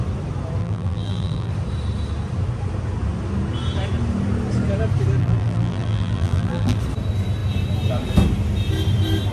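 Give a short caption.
Street traffic: a steady low rumble of passing vehicles with horns tooting again and again.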